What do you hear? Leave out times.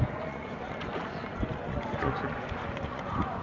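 A wooden rowboat being rowed by hand, the oars giving a few sharp, irregular knocks against the boat, over a background of indistinct voices.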